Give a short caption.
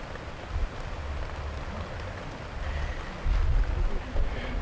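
Steady rushing noise.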